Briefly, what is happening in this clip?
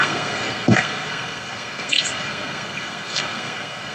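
A few faint, scattered clicks and knocks over quiet background hum.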